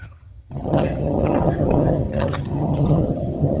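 Skateboard wheels rolling on rough pavement: a continuous low rumble with scattered clicks, starting under a second in after a brief hush.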